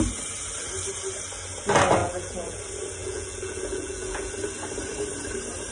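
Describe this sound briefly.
Steady hiss of running or boiling water in a kitchen.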